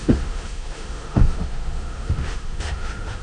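Three soft, low thumps about a second apart, footsteps on the floor of a van under conversion. Faint light clicks and rustles come in the second half.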